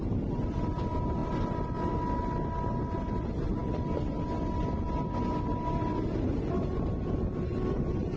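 Rumble of a moving passenger train with wind buffeting the microphone, heard from an open carriage window. A thin, steady high tone sounds for about five and a half seconds from about half a second in, then a slightly higher one briefly near the end.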